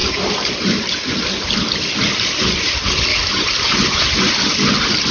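Water from a hose trickling and splashing over an elephant's trunk as it is being scrubbed during a bath.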